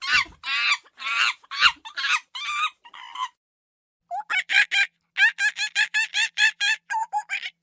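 Monkey calling: a run of about eight shrill, wavering screeches, then after a short pause a quicker series of about fifteen short, sharp calls, roughly four or five a second.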